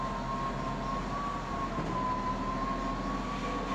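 Heavy machine's diesel engine running steadily as it holds a suspended steel duct, with a steady high whine that wavers slightly in pitch over a low hum.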